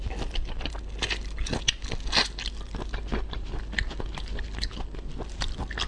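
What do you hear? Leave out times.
Biting and chewing whole shell-on marinated shrimp close to the microphone.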